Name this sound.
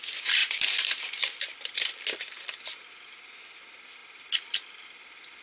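packaging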